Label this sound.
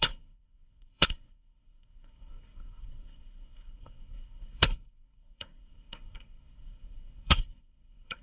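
pistol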